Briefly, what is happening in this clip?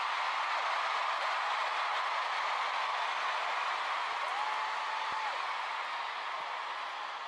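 Stadium crowd cheering and screaming, slowly dying down.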